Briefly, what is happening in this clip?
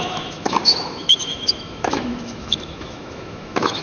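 Tennis rally on an indoor hard court.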